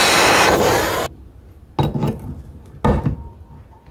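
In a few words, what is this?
punch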